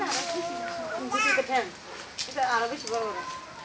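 Voices talking and calling out, high-pitched like children's, in several overlapping bursts.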